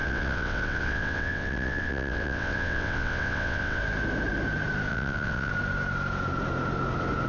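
Loncin LX300 enduro motorcycle's 292 cc engine running steadily while riding, its note shifting about four and a half seconds in. A steady high whine that drifts slightly in pitch sits over the engine the whole time.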